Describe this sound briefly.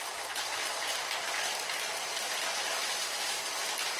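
Vacuum cleaner running with a steady motor and airflow noise.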